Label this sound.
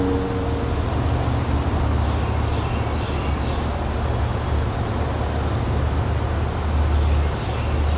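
engine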